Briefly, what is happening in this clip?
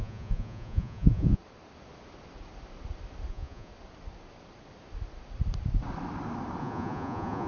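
Car driving on a road.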